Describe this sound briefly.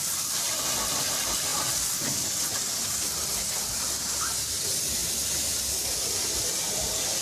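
Water jet from a hose spray nozzle hissing steadily as it spatters on a car's tyre, wheel arch and door panels.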